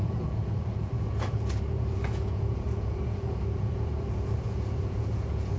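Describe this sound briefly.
A NABI 40-foot transit bus's Caterpillar C13 ACERT diesel engine running under way, heard from inside near the back. A steady low rumble is joined by a whine that rises and falls in pitch several times as the bus speeds up and slows.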